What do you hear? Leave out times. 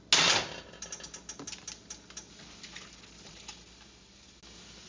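Scattered knife and utensil taps on a wooden cutting board come first.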